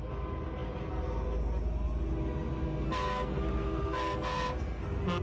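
Semi-truck air horns sounding in several blasts over the low rumble of the passing trucks' diesel engines. The blasts start about halfway through, and the longest comes near the end.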